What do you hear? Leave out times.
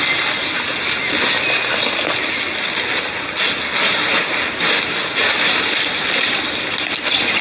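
Hands scraping and clearing dry leaves, twigs and forest-floor litter: irregular rustling with scattered small crackles and snaps.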